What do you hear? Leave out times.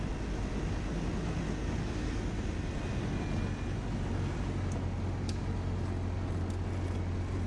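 Engine of a small open utility vehicle running steadily as it drives along, a constant low drone with no change in pace.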